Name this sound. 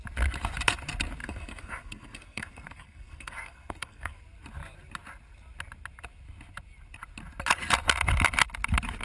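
camera handling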